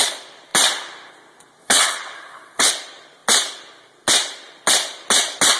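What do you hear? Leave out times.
Suppressed shots from a piston-driven AR-15 in 5.45mm fitted with a Constitution suppressor.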